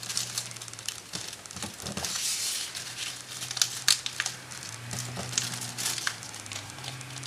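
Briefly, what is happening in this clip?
Origami paper rustling and crinkling as it is folded and creased by hand, with scattered sharp crackles of the paper and a low steady hum underneath.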